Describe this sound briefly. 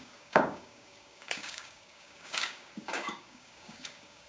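Metal spoon scraping and tapping inside a hollow pumpkin as seeds and pulp are scooped out: a handful of short, separate scrapes and taps.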